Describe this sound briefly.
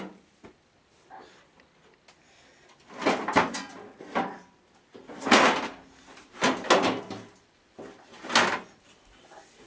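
Metal baking pans clanking and scraping in the storage drawer under an oven as a baby rummages through them.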